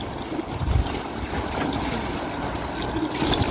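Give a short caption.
Domestic pigeons cooing in short low calls, with occasional brief flutters of wings as birds take off and land.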